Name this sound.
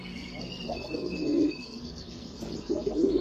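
pigeon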